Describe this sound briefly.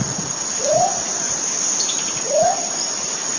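Tropical forest ambience: a steady, high-pitched insect drone.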